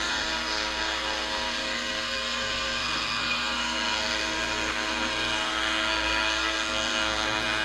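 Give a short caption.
Corded electric hair clipper fitted with a 1.5 guard, running with a steady buzz as it cuts short hair on the side of the head.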